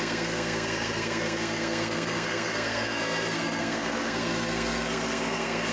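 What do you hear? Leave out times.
Hoover Junior Exclusive U1206 upright vacuum cleaner running as it is pushed across carpet: a steady motor hum over the rush of air, its tone shifting a little as it moves.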